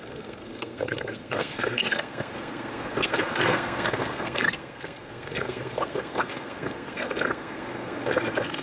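Car cabin sound recorded by a phone on the dashboard and played four times faster: a low rumble of road and engine noise with many rapid clicks and rattles.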